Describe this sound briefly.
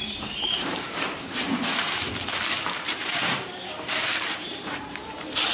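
Plastic packaging crinkling and rustling in short bursts as cloth items in plastic bags are handled and laid out.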